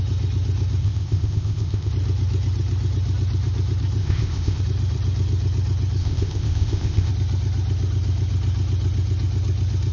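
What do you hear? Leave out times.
Dodge Ramcharger's engine, fed by a newly installed Carter Thermoquad carburetor, running steadily at a constant speed, with no revving.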